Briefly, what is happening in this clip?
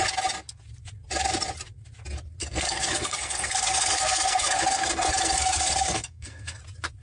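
Hacksaw cutting into a small electric motor's armature, copper windings on a steel core, clamped in a bench vise: rasping saw strokes in several spells.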